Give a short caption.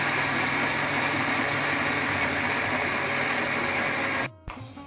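Electric mixer grinder with a steel jar running, grinding soaked rice and urad dal with a little water into dosa batter.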